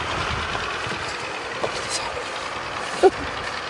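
A man's short sobbing cry about three seconds in, over a steady background hiss and low rumble.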